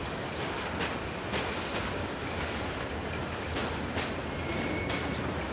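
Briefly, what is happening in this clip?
Freight train of CSX gondola cars rolling past, with a steady rumble of wheels on rail.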